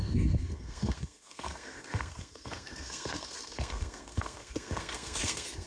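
A hiker's footsteps on the trail: an irregular run of soft knocks, about two a second.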